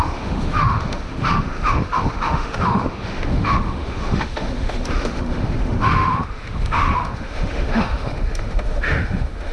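Mountain bike descending a rough dirt trail: wind on the camera microphone and the rumble and rattle of the bike over bumps, with brief high-pitched sounds every second or so.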